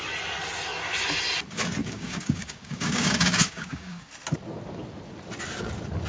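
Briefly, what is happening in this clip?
A vacuum hose sucking dust out of a belt sander.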